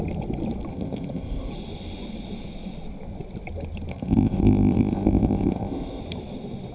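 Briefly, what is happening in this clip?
Scuba regulator breathing underwater.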